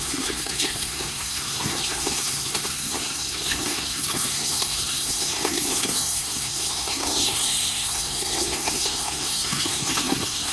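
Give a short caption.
Water spraying steadily from a salon shampoo-bowl shower head onto wet, lathered hair and splashing into the basin while the hair is rinsed. Fingers work through the wet hair under the spray, adding faint wet crackling.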